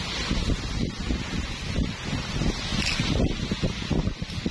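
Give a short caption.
Wind buffeting the microphone in an uneven low rumble, over the steady hiss of small waves washing onto a sandy shore.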